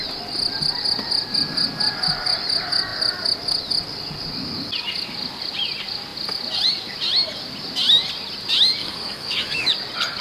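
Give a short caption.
Rural morning ambience.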